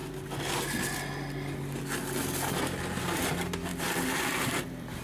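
Rustling and crackling of seedling containers being handled, with a few small clicks, over a steady low hum.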